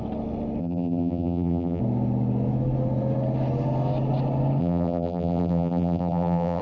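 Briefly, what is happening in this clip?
A hi-rail pickup truck running along the rails on its guide wheels, approaching and passing close by, its engine drone joined by a whine that rises slowly in pitch as it nears, over a steady low engine drone.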